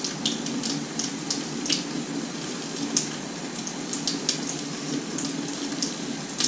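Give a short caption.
Dovo Best Quality 6/8 straight razor scraping through lathered stubble on the cheek: a quiet, irregular crackle of short scratchy strokes, over a steady low hum.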